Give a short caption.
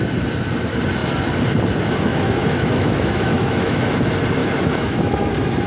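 Train running on the rails, heard from an open carriage window, with five loud train whistle blasts over it.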